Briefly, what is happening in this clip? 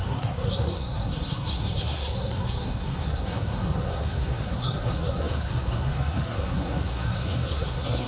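Honeybees buzzing in flight, a steady low hum that wavers slightly, with small birds chirping repeatedly.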